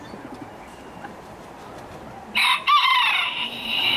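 A rooster crows once: a single loud, drawn-out crow of about a second and a half, starting a little past halfway through.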